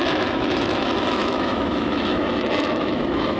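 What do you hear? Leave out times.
Single Pratt & Whitney F135 afterburning turbofan of an F-35C Lightning II, in afterburner through a high-G turn: a loud, steady jet roar with occasional sharp crackles.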